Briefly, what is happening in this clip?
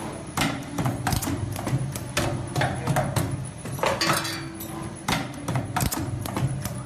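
M-shape strip clip forming machine running.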